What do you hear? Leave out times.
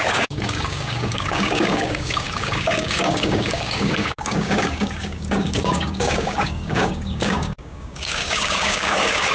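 Water sloshing and splashing in a stainless steel bowl as herbs and aromatics are washed.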